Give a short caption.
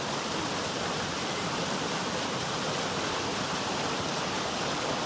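Mountain stream rushing over boulders in small cascades: a steady rush of white water.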